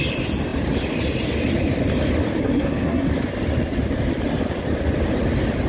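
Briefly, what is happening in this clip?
Enclosed autorack freight cars of a BNSF vehicle train rolling past at close range, with the steady rumble of steel wheels on rail.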